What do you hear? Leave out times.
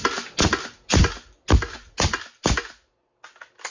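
3D-printed semi-automatic HPA (high-pressure air) foam-dart blaster firing.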